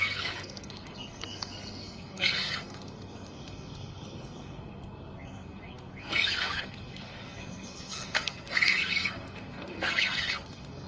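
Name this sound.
fishing reel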